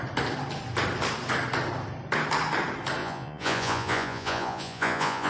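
Table tennis balls clicking in a quick, steady rhythm, about three a second, in a multiball drill: balls fed from a basket bounce on the table and are struck back by bats.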